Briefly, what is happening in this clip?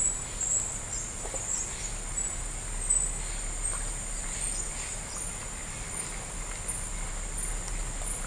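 Insects chirring steadily and faintly at a high pitch, with a faint high chirp repeating throughout.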